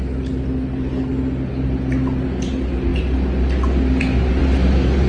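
A man chewing a bite of chicken curry, with small wet mouth clicks and smacks scattered through it. A steady low hum runs underneath.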